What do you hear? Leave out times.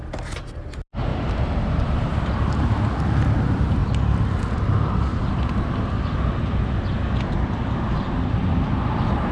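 Steady road traffic noise: a low rumble that swells and eases.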